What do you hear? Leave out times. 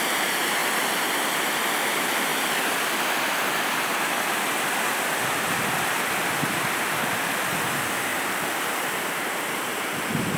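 Water pouring over a low dam spillway, a steady rushing sound.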